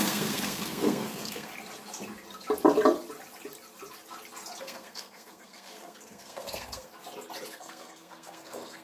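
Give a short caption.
A high-level Dudley Tri Shell plastic cistern flushing after its chain is pulled.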